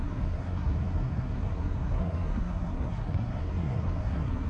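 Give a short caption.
Inside a Scania L94UB/Wright Solar single-deck bus cruising at steady speed: the rear-mounted diesel engine's even drone with road and tyre noise, holding steady with no gear changes.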